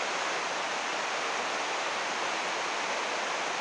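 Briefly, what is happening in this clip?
Heavy rain falling on an 80-micron UV plastic greenhouse roof, heard from inside beneath it: a steady, even hiss of drops.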